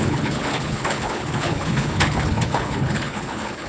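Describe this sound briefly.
Rain falling and dripping onto leaves and pots as a dense patter.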